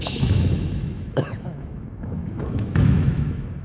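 A basketball bouncing on a gym's hardwood floor during play, as repeated low thuds with a few sharper knocks, echoing in the hall.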